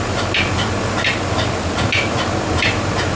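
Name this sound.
ticking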